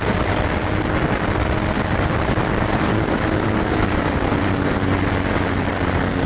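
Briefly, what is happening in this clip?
Electric motor and propeller of a FlyZone Cessna 182 radio-controlled model plane in flight, heard from a camera on the plane with wind rushing over the microphone. The motor's pitch sags a little.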